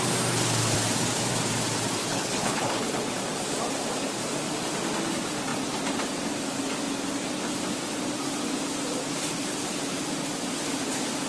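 Özstar nut roasting and conveying machinery running: a steady, loud rushing noise with a motor hum that steps up in pitch about two and a half seconds in.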